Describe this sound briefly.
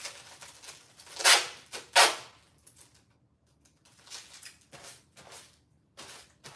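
Clothes rustling in bursts as they are handled and folded.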